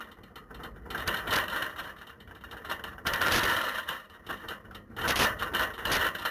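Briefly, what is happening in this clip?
A camera rattling and knocking in a bicycle basket while the bike is ridden over a wet, bumpy road, in loud irregular bursts: really rattly and noisy.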